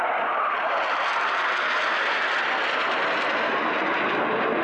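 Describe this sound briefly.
Four Dassault Rafale M jets, each with two Snecma M88 turbofans, passing overhead in formation.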